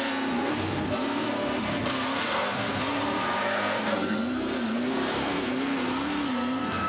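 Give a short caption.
Rock bouncer buggy engines revving hard, the pitch rising and falling again and again as the buggies claw up a steep rocky hill.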